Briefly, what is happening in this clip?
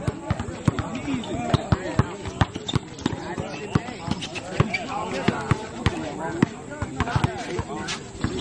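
A basketball being dribbled and bouncing on a hard outdoor court, many sharp bounces throughout, with players' voices calling out over it.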